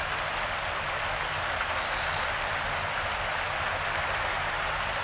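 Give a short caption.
Yarra River water running with a steady rushing hiss.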